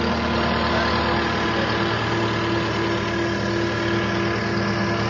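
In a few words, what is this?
skid steer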